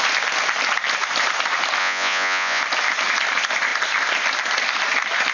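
A large group of seated people applauding: dense, steady hand-clapping.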